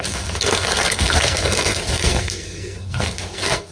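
Plastic packaging bags crinkling and rustling as they are handled and pulled open, in uneven bursts with a short pause about two and a half seconds in.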